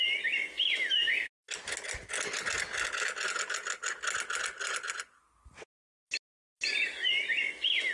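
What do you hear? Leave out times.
Birds chirping.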